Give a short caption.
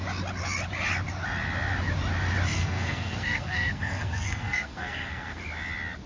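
A colony of black-headed gulls calling.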